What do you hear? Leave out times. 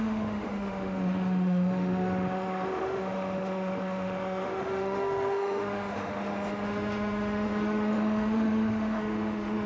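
A VW Rabbit race car's four-cylinder engine running hard at high revs, heard from inside the cabin. The engine note holds fairly steady.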